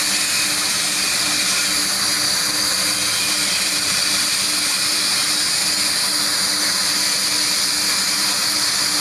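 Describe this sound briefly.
Plasma cutting torch cutting sheet steel along a straightedge: a steady, unbroken high hiss from the arc and air jet, with a faint low hum underneath.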